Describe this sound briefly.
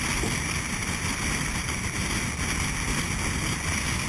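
MyCiTi city bus driving, heard from a camera mounted on its outside: a steady rush of wind on the microphone and tyre and road noise, with the bus's engine running low underneath.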